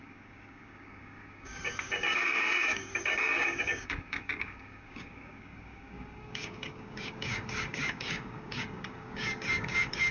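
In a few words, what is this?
label machine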